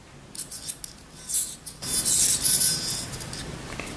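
A steel screwdriver blade held against the energized horseshoe electromagnet of a Philips Sonicare toothbrush drive, buzzing and rasping as the coil's polarity flips rapidly back and forth. A few light clicks come first, and the buzz is loudest between about two and three seconds in.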